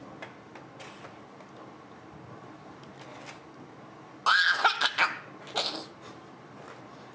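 A toddler giggling in a few quick bursts about halfway through. The rest is a quiet room with a few faint clicks.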